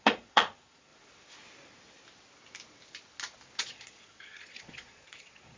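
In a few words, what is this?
knocking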